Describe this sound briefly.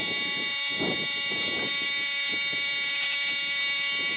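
Gravity-feed spray gun spraying paint in two long steady passes, each a whistling tone over a hiss that starts and stops abruptly.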